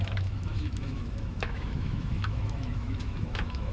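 Hot oil sizzling and crackling in a large frying wok as food is turned in it with metal tongs, with scattered sharp pops and clicks over a steady low hum.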